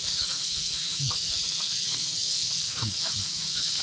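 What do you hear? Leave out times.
A steady, high-pitched insect chorus from the vegetation, with faint scattered scuffs and sniffing from two leashed dogs walking beside it.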